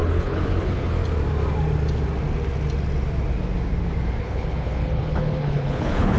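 Street traffic noise: a steady low rumble of car engines on a narrow street, with a few faint clicks.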